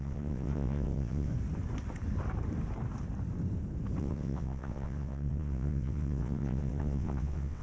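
Orbea Rallon mountain bike running fast down a loose dirt trail: heavy wind buffeting the helmet-mounted microphone over steady tyre rumble, with frequent clicks and rattles from the bike over roots and stones.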